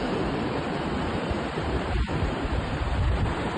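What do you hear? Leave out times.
Steady rush of small waves washing over a flat sandy beach, with short low rumbles of wind on the microphone now and then.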